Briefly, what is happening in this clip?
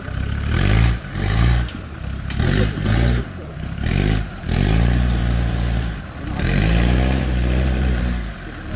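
Land Rover Discovery TD5's five-cylinder turbodiesel revved hard in quick repeated bursts, with a high whistle rising and falling on each.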